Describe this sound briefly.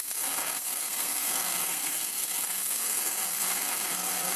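Spool-gun MIG welding arc on 1/16 inch aluminum in short-circuit transfer, running steadily.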